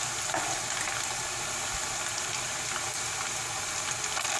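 Boiled noodles deep-frying in hot oil on high flame: a steady sizzle with a few small pops, growing louder near the end.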